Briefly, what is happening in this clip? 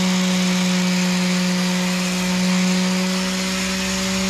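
Bosch SheetLoc palm sander running with 120-grit paper on steel hitch bars: a steady motor hum over the hiss of the sanding pad.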